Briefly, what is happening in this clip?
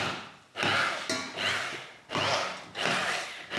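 Handheld immersion blender puréeing boiled potatoes in a stainless steel pot. It runs in about eight short pulses, each starting sharply and dying away as the motor winds down.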